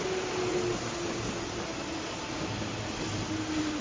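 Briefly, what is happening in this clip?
JR West 201 series electric commuter train running past, with a steady rumble of wheels on rail and a motor tone that slowly falls in pitch.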